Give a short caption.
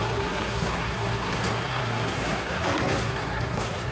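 Tractor engine running steadily at low revs.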